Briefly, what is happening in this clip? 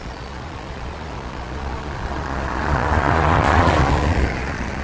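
A car driving past along the road.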